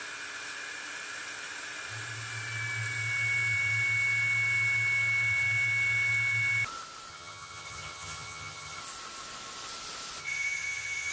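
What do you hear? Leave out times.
CNC-converted PM-30 benchtop milling machine cutting slots in an aluminium bracket with a small end mill: the spindle gives a steady high whine that steps up in pitch a few times.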